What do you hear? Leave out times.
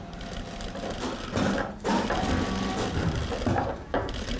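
Juki industrial sewing machine stitching slowly around a curve in fabric. It runs in short stretches with several brief pauses and a few sharp clicks.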